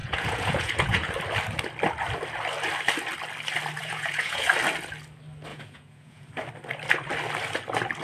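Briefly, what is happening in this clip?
Water splashing and sloshing in a basin as clothes are washed and rinsed by hand, in an irregular run of small splashes.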